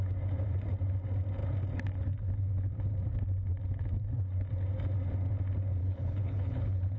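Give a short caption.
Steady low rumble of wind and road vibration picked up by a GoPro Hero 2 mounted on a bicycle's seat post as the bike rides along wet pavement.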